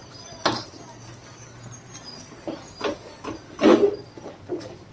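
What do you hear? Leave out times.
A wooden spatula stirring thick wheat halwa in a heavy brass pan, making irregular knocks and scrapes against the metal as the sticky mass is turned.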